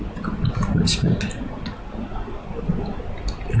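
A few faint, scattered clicks from a computer's pointing input as a pen tool is selected in a whiteboard app.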